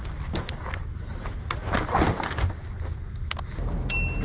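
Wind noise on the microphone, with scattered knocks and rustling as bags are handed down from a steel ore wagon. A short, bright ringing ding comes about four seconds in.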